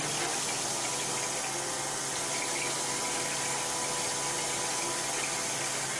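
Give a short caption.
Watercooling pump running with water churning and gurgling in the reservoir as coolant is pushed around a freshly filled loop that still has air bubbles in it.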